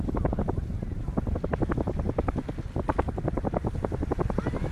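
Wind rumbling on the microphone of a camera riding on a moving bicycle, with a fast, uneven rattle of about eight to ten knocks a second.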